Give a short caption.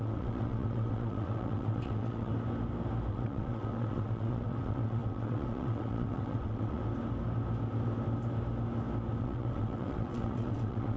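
Steady, loud machine drone with a constant low hum and a fainter high tone, unchanging throughout.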